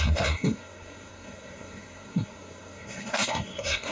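Clicks and knocks of a computer mouse and keyboard in use: a short cluster at the start, a single click past the middle, and another cluster near the end.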